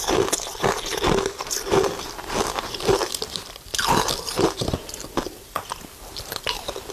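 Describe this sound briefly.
Close-up crunching of frozen ice being bitten and chewed.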